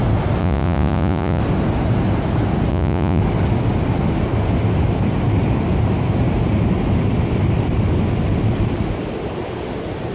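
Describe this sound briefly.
Steady rushing roar of Nevada Fall's falling water.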